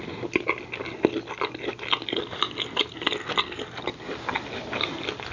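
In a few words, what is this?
chewing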